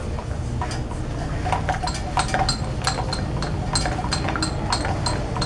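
A rag being worked back and forth inside a bicycle's steel bottom bracket shell to wipe out old grease, giving a run of light clicks and ticks about three a second from about a second in, over a low steady hum.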